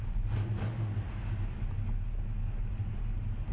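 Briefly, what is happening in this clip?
A 1965 Ford Mustang's 289 V8, built with 351 Windsor heads, a Holley 600 carburettor and a mild cam, idling loudly through its exhaust.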